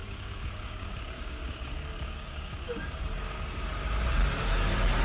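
Truck engine running with a steady, dense rumble, growing louder about four and a half seconds in as the truck drives off.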